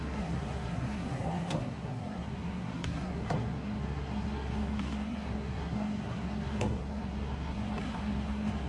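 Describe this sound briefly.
A stud-welder dent puller working a dent out of a car door's bare steel skin.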